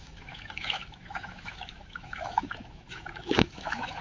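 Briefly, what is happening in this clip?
Pond water splashing and sloshing as men wade and haul a seine net through it, coming and going in patches.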